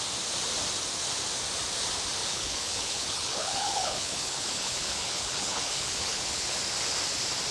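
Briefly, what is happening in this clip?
Waterfall making a steady, even rush of falling water, with a few faint short calls heard over it.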